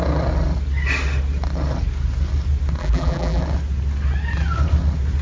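Domestic tabby cat purring steadily while being stroked, a low continuous rumble that swells in waves, with a brief high chirp about four and a half seconds in.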